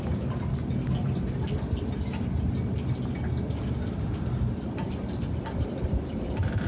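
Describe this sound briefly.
Water lapping and dripping against the marina pontoons and moored hulls, faint small splashes over a steady low rumble.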